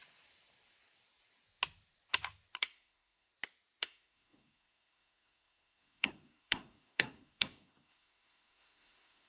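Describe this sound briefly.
Sharp clicks and knocks of Ford FE rocker shaft parts (rocker arms, springs and pedestals) being fitted back onto the shaft during reassembly.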